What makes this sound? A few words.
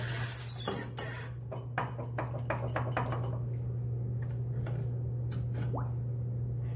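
rushing noise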